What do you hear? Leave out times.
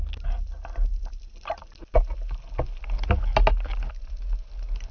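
Underwater sound heard through a camera on a pneumatic speargun: water swishing and gurgling over a steady rumble.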